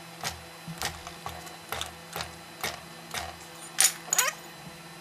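Fly press hot-punching a hole through a red-hot tong blank: a run of sharp metallic knocks with a low thud under each, about two a second, and two louder ringing clanks a little after four seconds in.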